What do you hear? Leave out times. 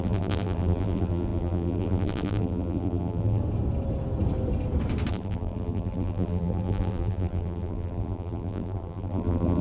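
Mercedes-Benz O530 Citaro bus with Voith automatic gearbox driving, heard from the rear directly above the engine: the engine runs steadily under a clatter of rattles and clicks from the bus body.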